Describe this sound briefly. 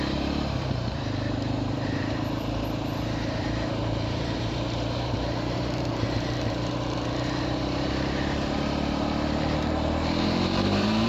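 Suzuki ATV engine running while ridden.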